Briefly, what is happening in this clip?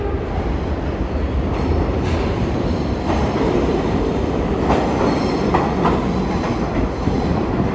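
Vintage R33/R36 Redbird and Bluebird subway train running through the station without stopping.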